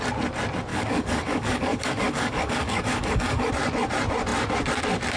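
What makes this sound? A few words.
hand saw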